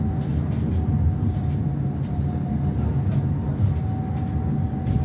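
Cabin noise inside a Croydon tram: a steady low rumble, with a faint high whine that comes and goes.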